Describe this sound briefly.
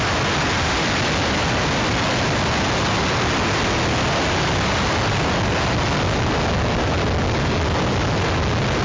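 RS-25 liquid-hydrogen and liquid-oxygen rocket engine firing on a test stand: a loud, steady roar of rushing noise that holds without a break.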